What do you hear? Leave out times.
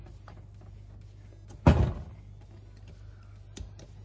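Knocks and a heavy thud of parts and tools handled on a metal workbench while a wrist-pin clip is fitted into a piston.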